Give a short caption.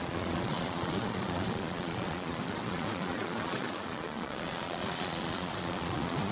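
Ocean surf: waves breaking and washing in.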